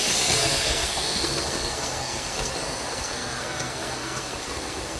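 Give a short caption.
Model railway tank locomotive running on its track, heard from a wagon it is pulling.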